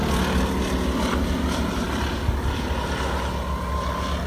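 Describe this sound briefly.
Light single-engine propeller plane climbing out overhead.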